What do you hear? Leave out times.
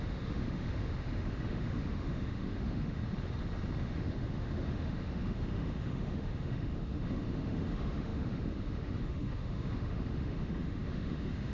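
Dual-sport motorcycle running steadily at road speed, its engine mixed with heavy, low wind rumble on the camera microphone.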